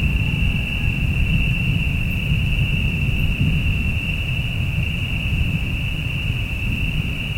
Campo do Gerês, Portugal - Thunderstorm - Thunderstorm
Thunderstorm in the distance, with criquets, owls and ocasional dogs, at Peneda-Geres park, Portugal. Recorded at 4 am in the morning with a SD mixpre6 and a BP4025 XY stereo microphone.